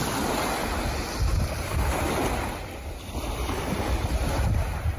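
Small waves washing gently onto a sandy beach, with gusts of wind buffeting the microphone.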